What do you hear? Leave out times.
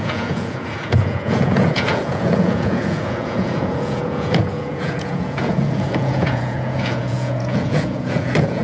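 Pipe-inspection camera push cable being fed off its reel into the pipe: irregular clicks, knocks and rattles over a low steady hum.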